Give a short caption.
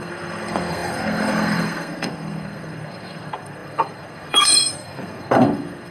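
A 22 mm steel combination wrench clinking against the lower diesel fuel filter housing of a truck as the filter is loosened and unscrewed: a string of sharp metallic clicks and clinks.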